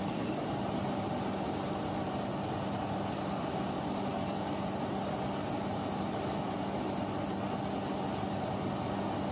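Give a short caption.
Sany SR150C rotary drilling rig running: a steady, loud hum of its diesel engine and hydraulics, with the pitch shifting and wavering as the load changes.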